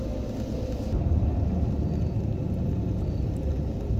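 Vehicle driving on a rough dirt mountain road: a steady low rumble of engine and road noise, a little louder from about a second in.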